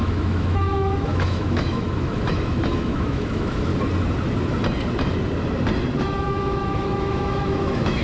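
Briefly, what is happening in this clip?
Philippine National Railways diesel-hauled train sounding its multi-note horn in several long and short blasts as it approaches.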